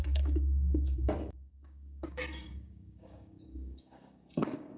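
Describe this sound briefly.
Metal tool knocking and scraping against an electric water pump's motor end cover and housing as the motor is taken apart, with a run of sharp clicks and heavy low thumps from the parts being handled.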